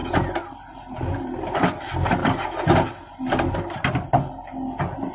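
JCB 3DX backhoe loader working: its diesel engine and hydraulics run steadily while the backhoe bucket digs and scrapes into dry soil. A string of sharp clicks and clanks comes from the bucket, linkage and stones, densest in the middle.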